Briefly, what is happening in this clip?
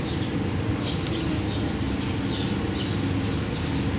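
Steady low machine hum from a jet fuel tanker being unloaded through a bottom-connected hose, with small birds chirping over it throughout.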